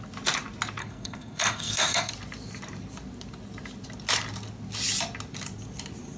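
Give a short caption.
Metal tripod legs and their adjustment locks clicking and knocking as they are handled, lengthened and closed.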